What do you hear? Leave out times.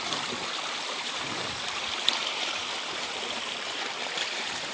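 Creek water running steadily, with a few short sharp clicks over it.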